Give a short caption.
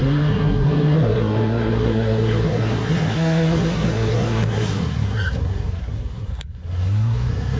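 Side-by-side UTV engine heard from inside the open cab, running under load on gravel and sand.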